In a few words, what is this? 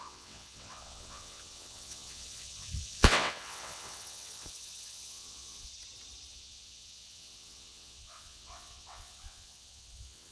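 gunshot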